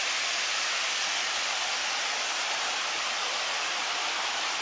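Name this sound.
river water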